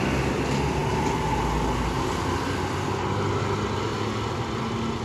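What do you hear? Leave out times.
Intercity bus engine running with road noise, steady.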